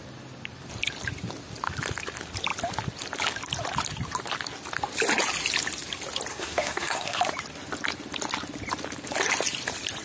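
Water splashing and dripping as a fishing net is hauled by hand through shallow water: irregular small splashes and trickles, starting about a second in.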